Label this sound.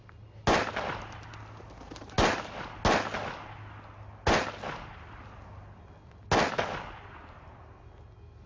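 gunshot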